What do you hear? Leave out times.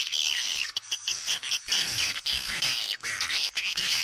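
Swiftlet lure call: many overlapping, high, rapid twittering chirps of edible-nest swiftlets, the kind of recording played from a swiftlet house to draw the birds in to roost and nest.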